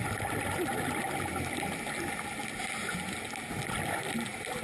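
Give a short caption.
Scuba diver breathing through a regulator, heard through an underwater camera housing.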